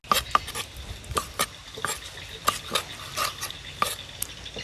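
Cleaver chopping small fish on a thick round wooden chopping block, each blow a sharp knock, about three a second at an uneven pace.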